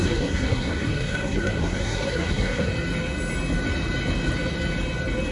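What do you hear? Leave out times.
Union Pacific mixed freight train's cars rolling past a grade crossing: a loud, steady rumble and rattle of wheels on rail, with thin steady high tones running over it.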